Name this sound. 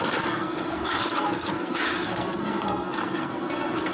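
machine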